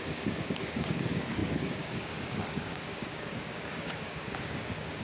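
Electric box fan running with a steady whoosh, with a few faint clicks over it.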